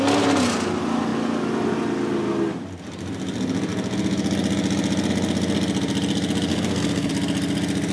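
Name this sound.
race car engine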